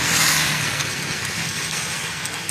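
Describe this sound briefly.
Road traffic going past in the background.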